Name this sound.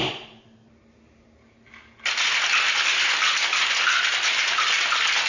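cocktail shaker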